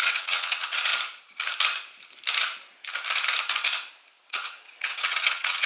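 GAN 356 i smart 3x3 speed cube being turned fast during a timed solve: rapid clacking of its plastic layers in quick runs of turns, with short pauses between them.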